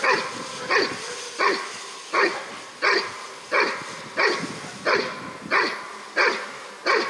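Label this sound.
dog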